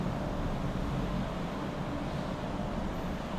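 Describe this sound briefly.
Steady running noise of a car being driven, a low engine and tyre rumble that stays even throughout.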